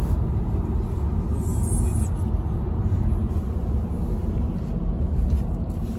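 Steady low rumble of a car driving on the road, heard from inside the cabin: tyre and engine noise.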